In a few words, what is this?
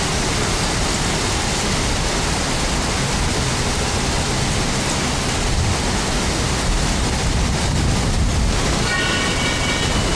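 rain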